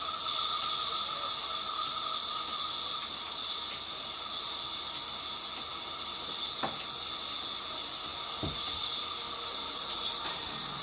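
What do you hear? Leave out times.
Large wheel band saw running steadily with a high hiss and a steady whine as mahogany boards are fed through it.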